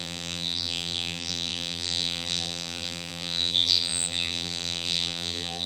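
Several small songbirds singing and chirping, short high notes overlapping one another, a little busier about three and a half seconds in.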